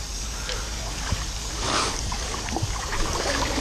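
Water splashing and sloshing as a hooked smallmouth bass thrashes at the surface and is landed in a net beside a wading angler, over the steady sound of the flowing creek; the biggest splash comes about two seconds in.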